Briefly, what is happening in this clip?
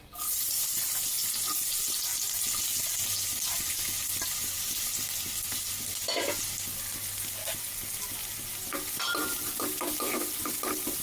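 Chopped onions and green chillies sizzling in hot oil in a wok, stirred with a steel ladle that scrapes and clicks against the pan.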